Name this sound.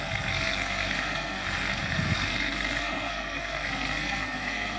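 motor grader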